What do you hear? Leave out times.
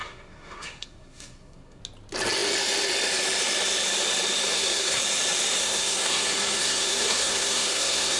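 A few clicks.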